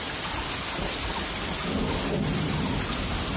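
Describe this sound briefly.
Steady heavy monsoon rain.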